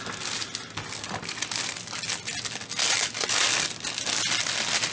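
Thin clear plastic bag crinkling as hands handle it to unwrap a remote control, with louder crackles about three seconds in.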